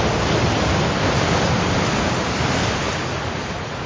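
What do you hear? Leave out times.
Ocean surf.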